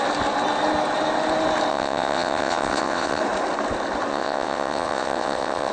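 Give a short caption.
Electric scooter riding noise: a steady rumble of the tyres rolling over the path with light rattles from the scooter, and a faint motor whine now and then.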